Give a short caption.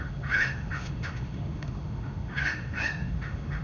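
Silver Sebright bantam chickens calling.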